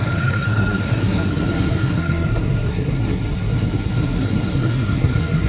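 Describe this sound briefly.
Freight train with diesel locomotives rolling through a sharp curve: a low, steady rumble of engines and cars under a continuous high-pitched wheel flange squeal.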